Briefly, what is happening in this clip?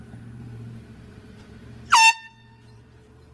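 Handheld air horn sounded in three short, loud, high-pitched blasts, the third the longest.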